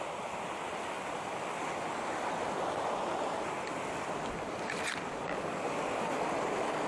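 A creek flowing steadily over its bed, with a couple of short sharp knocks a little past halfway.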